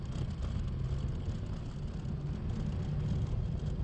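Steady low rumble of a vehicle travelling along a dirt road, mixed with wind on the microphone.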